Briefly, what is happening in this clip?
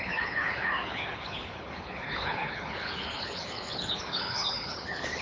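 Many small songbirds chirping and singing at once, a dense chorus of short high calls and quick whistles that overlap throughout, over a steady background hiss.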